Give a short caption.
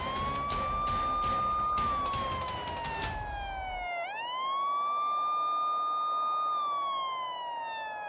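Emergency-vehicle siren wailing: the tone climbs quickly, holds.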